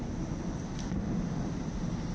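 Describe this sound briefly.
Fireworks exploding over a city: a continuous low rumble of bursts.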